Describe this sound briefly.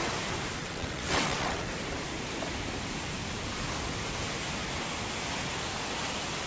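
Thunderstorm: a steady, loud rushing storm noise, with deep rolls of thunder swelling up several times.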